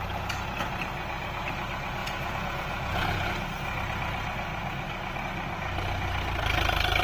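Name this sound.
tractor engine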